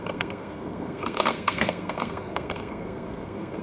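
Scattered light clicks and taps, bunched into a quick run of them about a second in, over a faint steady hum.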